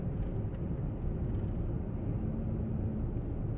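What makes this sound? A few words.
car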